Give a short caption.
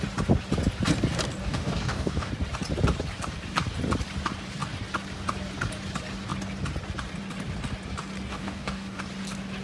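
A carriage horse's hooves clip-clopping at a steady walk on a paved street. A steady low hum runs under much of it.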